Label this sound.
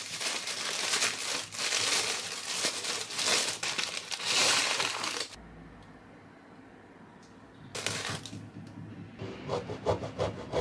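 plastic bag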